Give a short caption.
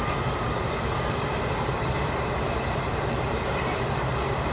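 Diesel railcar's engine idling steadily while the train stands at the platform, heard from inside the car.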